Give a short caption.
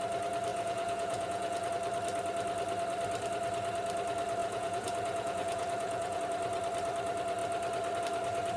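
Janome electric sewing machine running steadily, stitching along the edge of layered quilted fabric: a steady motor hum with a fast, even needle rhythm.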